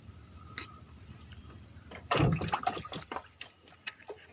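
Insects chirring in a steady, high-pitched chorus with a fast pulse, several pulses a second. A single short thump comes about two and a half seconds in. The chorus cuts off abruptly near the end.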